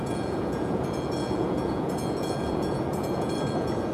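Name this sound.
crossing bell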